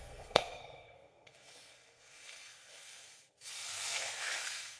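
A mop swishing across a hard floor in long, hissing strokes that swell and fade. A single sharp click comes about half a second in.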